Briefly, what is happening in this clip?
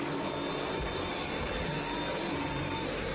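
Dyson V7 cordless stick vacuum running on carpet: a steady rush of air with a constant whine as the floor head is pushed back and forth, with a few light clicks.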